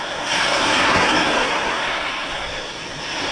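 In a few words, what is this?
surf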